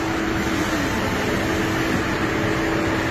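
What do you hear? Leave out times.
Steady, loud roar of a commercial kitchen: exhaust hoods and kitchen equipment running, with a faint steady hum.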